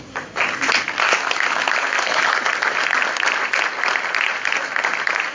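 Audience applauding: many hands clapping, starting about half a second in and then going on steadily.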